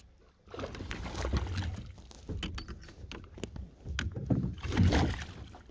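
A hooked northern pike thrashing and splashing at the surface beside a kayak as it is reeled in, with water sloshing and scattered sharp clicks and knocks; the loudest splash comes about four and a half seconds in.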